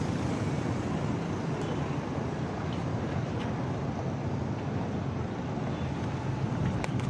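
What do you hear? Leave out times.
Steady outdoor city noise, mostly a continuous rumble of road traffic.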